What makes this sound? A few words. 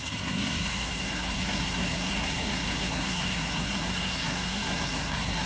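water pump engine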